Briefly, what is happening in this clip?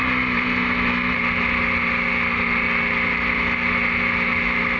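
Sport bike engine running steadily at speed under heavy wind rush, recorded by an action camera on the bike.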